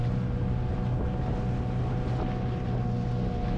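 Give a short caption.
Dinghy outboard motor running at a steady speed, a constant drone, with wind buffeting the microphone.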